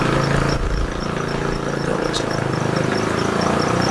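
An engine idling steadily nearby, a low, even hum with no change in speed.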